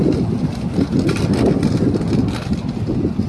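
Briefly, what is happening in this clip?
Wind buffeting the microphone of a moving bicycle, a fluctuating low rumble.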